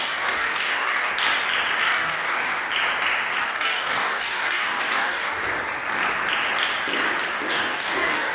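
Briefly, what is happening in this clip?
An audience applauding, steady and unbroken.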